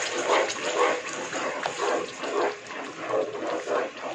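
Wooden spatula stirring thick butter chicken sauce into tomato puree in a nonstick pan: wet squelching, slapping strokes about two to three times a second.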